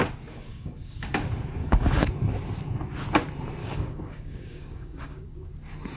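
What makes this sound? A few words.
sewer camera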